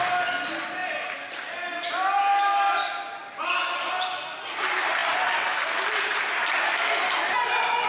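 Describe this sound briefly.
Live basketball game sound in a gym: a ball bouncing on the hardwood floor, mixed with players' and spectators' voices.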